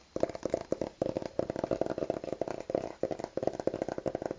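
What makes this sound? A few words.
box tapping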